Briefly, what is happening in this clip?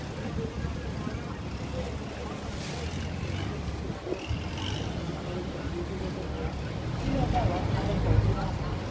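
Boat engine with a steady low rumble, mixed with wind and water noise as heard aboard a river boat.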